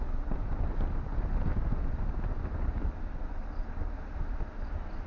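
Steady low rumble of wind on the microphone mixed with the noise of a moving vehicle.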